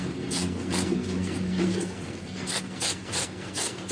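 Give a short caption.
Aerosol spray-paint can sprayed in about a dozen short, quick hissing puffs, in groups of two to four.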